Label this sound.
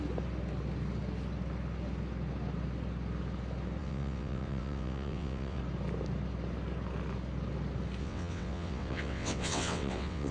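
ambient noise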